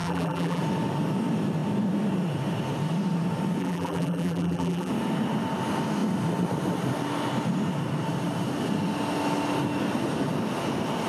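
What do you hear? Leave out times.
Jet airliner engines running steadily: a continuous rushing noise with a steady whine held over it.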